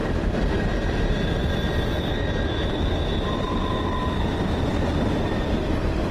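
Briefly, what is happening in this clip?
Two long freight trains rolling past each other on a curve: a steady rumble of steel wheels on rail.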